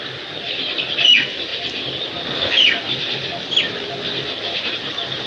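Small birds chirping faintly in the background: a few short, downward-sliding chirps spaced a second or so apart, over low room noise.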